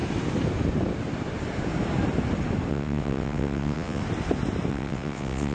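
Steady wind noise buffeting the microphone, mixed with the rush of moving water.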